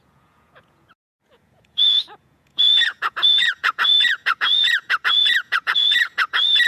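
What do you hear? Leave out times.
Grey francolin calling.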